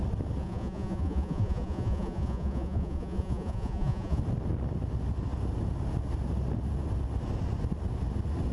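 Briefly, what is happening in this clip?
Steady wind rush and engine drone from a Kawasaki ZZR1400 inline-four ridden at speed, with a faint, thin high whistle coming and going above it.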